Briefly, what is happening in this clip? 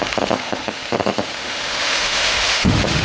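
Aerial fireworks shells launching and bursting in a series of sharp bangs, with quick runs of crackling pops and stretches of hiss between them.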